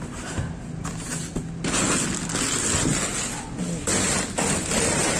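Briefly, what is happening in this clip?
Clear plastic wrapping crinkling and rustling in irregular bursts while packaging is handled, mixed with a few sharp clicks of stiff plastic and cardboard.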